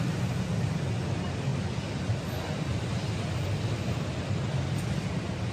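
Bus engine and road noise, a steady low rumble.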